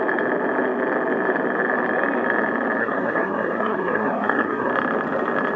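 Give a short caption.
Pulley wheels of a hand-operated river-crossing cable car rolling along its steel cable: a steady whirring rumble with a thin, constant high tone, as the car runs out over the river.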